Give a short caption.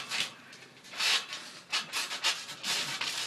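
Irregular scuffing and rustling as two wrestlers grapple on a trampoline.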